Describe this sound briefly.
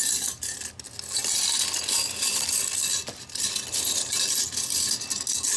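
Loose plastic LEGO bricks clattering against each other and the bowl as a hand rummages through them, in repeated bouts with short pauses.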